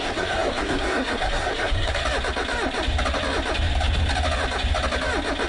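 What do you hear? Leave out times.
Mazda Miata kart engine cranking on its starter, sputtering with occasional heavy firing pulses as it tries to catch.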